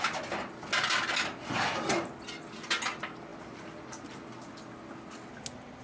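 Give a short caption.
Metal bucket being handled.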